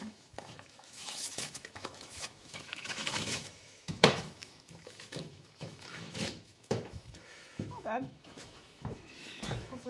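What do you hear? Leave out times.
Drywall being cut by hand: a utility knife drawn through the board's paper face and gypsum in many short, irregular scraping strokes.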